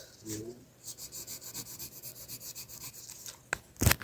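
Graphite pencil shading on paper: quick back-and-forth scratching strokes, about six or seven a second. A single thump about four seconds in.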